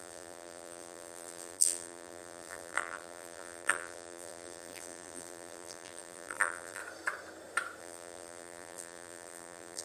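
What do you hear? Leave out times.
Soaked moong dal being added to rice flour in a stainless steel plate: a handful of short, sharp taps and clinks of a utensil against the plate.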